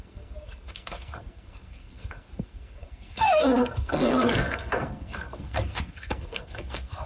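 Shiba Inu puppy vocalising in its crate. About three seconds in there is a whining cry that falls in pitch, then a second, longer cry. Light clicks and rattles against the wire crate bars come before and after.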